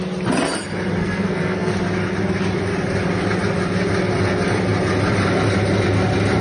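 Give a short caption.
Electric dough-kneading mixer running, a steady motor hum as its hook turns in the empty stainless steel bowl.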